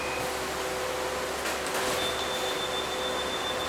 Los Alpes Cll. 30 entre Cra.82C y, Belén, Medellín, Antioquia, Colombia - MetroPlus, estacion Los Alpes.
Es un paisaje muy contaminado auditivamente, donde hace alarde el constante bullicio humano y la maquinaria destinada para el transporte. Lo cual opaca casi totalmente la presencia de lo natural y se yuxtapone el constante contaminante transitar humano.